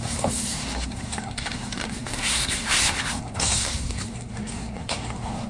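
Paper rustling and swishing as a thick handmade junk journal page, layered with tucked-in cards and paper ephemera, is handled and turned, with one sharp tap about five seconds in. A faint steady hum sits underneath.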